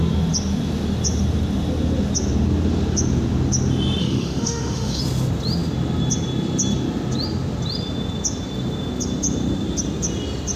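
Small birds chirping: short high chirps, some sliding upward, repeated irregularly about once or twice a second, over a steady low rumble.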